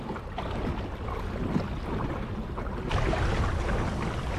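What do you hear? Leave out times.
Water rushing and splashing along an Old Town kayak's hull as it moves through calm sea water, with some wind on the microphone.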